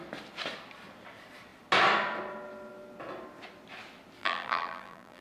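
Steel angle and tubing pieces knocking together as they are worked loose, with one loud clang about one and a half seconds in that rings on for about a second, and a few lighter knocks after it.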